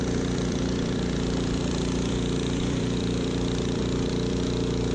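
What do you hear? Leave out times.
Craftsman walk-behind snowblower's gas engine running steadily under load while blowing snow.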